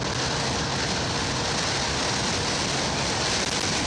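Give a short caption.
Wind rushing over the microphone of a moving vehicle, with a steady engine drone underneath that fades somewhat in the later part.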